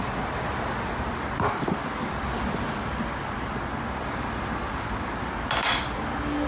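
Steel pellet-mold parts clinking on a steel press bed: a sharp metal clink about one and a half seconds in with a lighter one just after, and another clink near the end as the mold block is set down.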